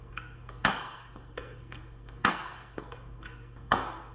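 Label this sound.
machine quill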